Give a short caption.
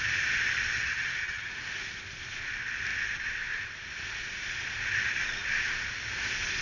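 Skis hissing and scraping over groomed piste snow during a fast run, with wind rumbling on the microphone.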